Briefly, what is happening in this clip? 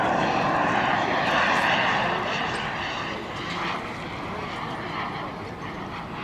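Radio-controlled BAE Hawk model jet's turbine engine in flight.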